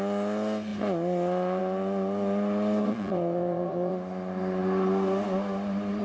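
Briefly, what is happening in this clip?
Peugeot 106 rally car's engine revving hard on a stage, its pitch climbing and dropping repeatedly as it shifts gears and lifts for corners.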